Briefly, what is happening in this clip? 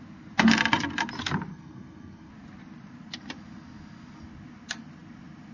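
A record being changed on a SHARP VZ-1500 turntable.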